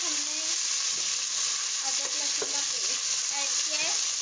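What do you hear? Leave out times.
Sliced onions sizzling as they fry in hot oil in a pot, stirred with a wooden spoon.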